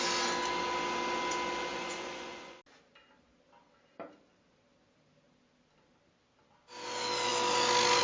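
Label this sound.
table saw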